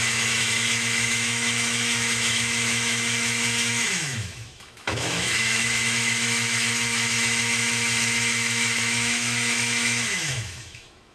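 Countertop blender running in two bursts of about five seconds each with a short pause between, the motor spinning up quickly and winding down at the end of each. It is giving a final blend to a protein shake made with chocolate ice cream and peanut butter.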